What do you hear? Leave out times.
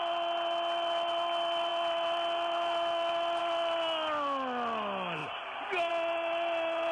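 A Spanish-language radio commentator's drawn-out goal cry for a penalty just scored, in two long held shouts.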